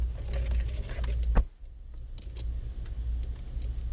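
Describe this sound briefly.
Wiring harness and plastic dash trim being handled under a car's dashboard: scattered light clicks and rattles.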